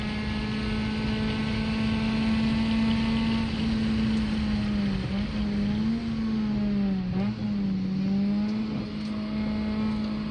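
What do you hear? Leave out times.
Car engine heard from inside the cabin, pulling hard on a race track.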